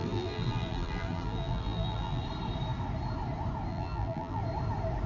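Emergency-vehicle siren sweeping quickly up and down in pitch, growing clearer over the last few seconds, over a steady low rumble of street traffic.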